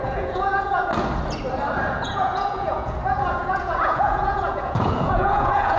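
A volleyball struck twice during a rally in a gymnasium: two sharp smacks about four seconds apart, the second louder, ringing in the hall. Players call out between the hits.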